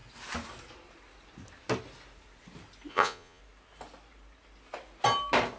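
Kitchen cupboard and glass jars being handled: scattered knocks and clicks, then a short ringing clink of glass a little over five seconds in.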